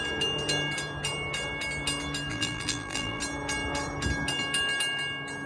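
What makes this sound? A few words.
warning bell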